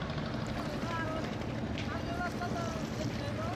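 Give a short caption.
Busy river ambience.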